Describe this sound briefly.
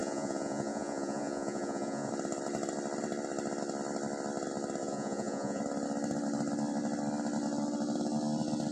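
Small petrol engine of a paddy power weeder running steadily as it works between rice rows.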